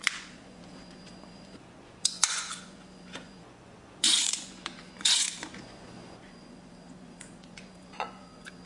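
A hammer driving a chisel into an aluminium soda can clamped in a bench vise: a few sharp metallic knocks and short hissing spurts. A single click follows near the end, over a faint steady hum.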